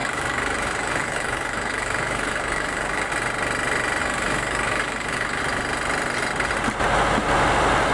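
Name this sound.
engine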